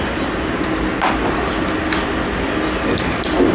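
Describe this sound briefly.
Handling sounds of a book being picked up and readied for reading.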